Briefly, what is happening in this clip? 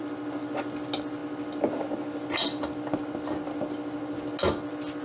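Plastic power-cord connector being handled and pushed into the socket at the base of an electric multicooker.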